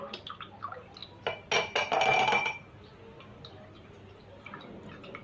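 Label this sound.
liquid pouring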